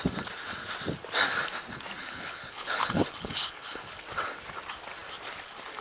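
Footsteps of runners thudding irregularly on a dirt trail, with a few hard, panting breaths close to the microphone.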